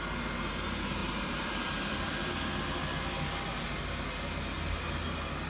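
Xiaomi Mi robot vacuum cleaner running: a steady hiss from its suction fan, with a low hum beneath.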